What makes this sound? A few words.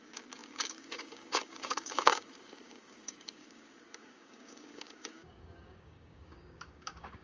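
screwdriver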